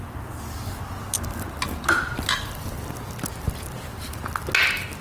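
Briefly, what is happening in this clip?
Scattered small clicks, taps and knocks of painting supplies being handled: paint bottles, brushes and a palette.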